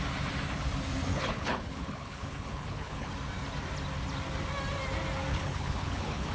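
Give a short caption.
Komatsu hydraulic excavator's diesel engine running steadily with a strong low hum while the boom moves.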